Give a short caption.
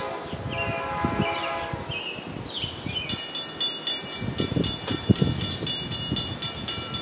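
Distant train horn sounding three long blasts as a diesel-hauled Metro-North train approaches, with birds chirping between them.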